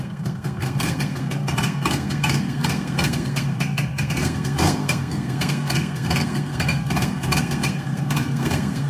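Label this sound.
motorcycle engine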